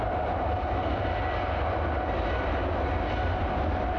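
A British Airways Boeing 777-300ER's GE90-115B turbofan engines running as the airliner rolls along the runway: a steady engine whine over a low rumble.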